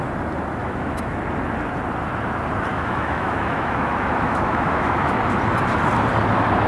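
Jet airliner engine noise, a steady rush that grows louder over the last few seconds.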